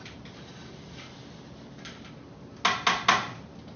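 Three quick, sharp knocks about three seconds in: a food processor bowl being rapped to empty a crumb crust into a glass baking dish. Faint handling rustle before them.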